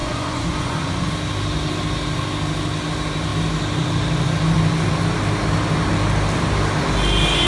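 A steady low mechanical rumble, like engine or traffic noise, with a few short high chirps near the end.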